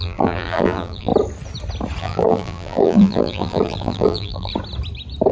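Broody hens clucking in short, separate clucks every half second or so as they show their newly hatched chicks food, with the chicks peeping high and fast.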